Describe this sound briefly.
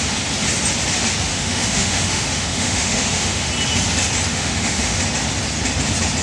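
Freight train wagons rolling past at speed: a steady rumble of steel wheels on the rails.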